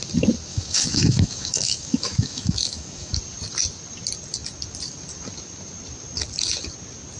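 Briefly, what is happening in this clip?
Irregular crunching and rustling of footsteps through dry brush, with a thin steady high tone behind it.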